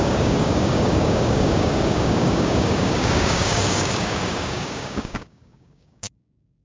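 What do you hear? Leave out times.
Waterfall's steady rush of falling water.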